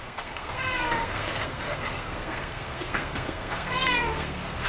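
A cat meowing twice, each meow about half a second long and sliding down in pitch at its end, about three seconds apart. A dull thump at the very start.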